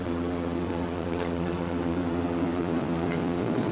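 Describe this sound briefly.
A DS special passenger train rolling past: a steady wheel rumble with scattered sharp clicks and knocks.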